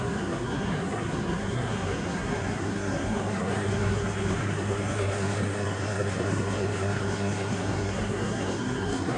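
Teknix T330RDB retro fridge's compressor running with a steady low electric hum.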